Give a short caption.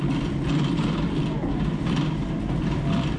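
Metal shopping trolley rolling over a tiled supermarket floor, its wheels rumbling steadily and the wire basket rattling with many small clicks.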